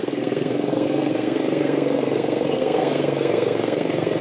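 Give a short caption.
Outdoor ambience.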